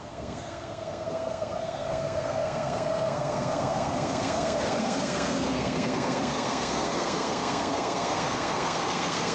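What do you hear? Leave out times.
Express train hauled by a WAP-7 electric locomotive passing.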